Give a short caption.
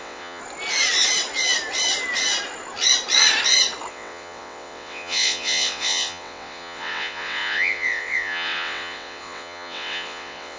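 Tropical forest birds calling.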